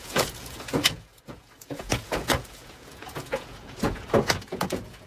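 Hailstones striking a car's windshield and roof, heard from inside the cabin: irregular hard knocks, sometimes several close together, over the hiss of heavy rain.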